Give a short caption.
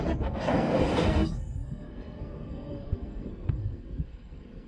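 London Underground Northern line 1995 Stock train arriving at a platform.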